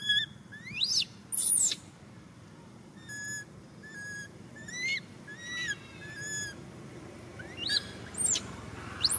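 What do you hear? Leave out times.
High-pitched animal calls in scattered groups: short chirping notes at a steady pitch, repeated several at a time, mixed with quick squeaks that sweep sharply upward.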